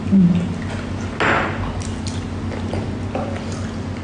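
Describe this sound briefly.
Eating sounds at a table.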